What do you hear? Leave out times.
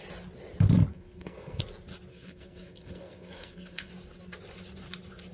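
A steel 1911 pistol being handled and wiped down with a microfiber cloth: small clicks and rubbing.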